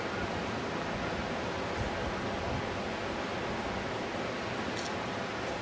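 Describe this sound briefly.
A steady, even rushing noise of open outdoor air, with no distinct events.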